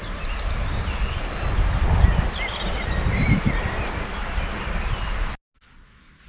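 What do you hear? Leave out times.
Outdoor countryside ambience: wind rumbling on the microphone, a few birds chirping and a steady high thin drone.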